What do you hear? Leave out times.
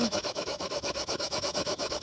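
Coconut flesh being grated by hand on a metal box grater.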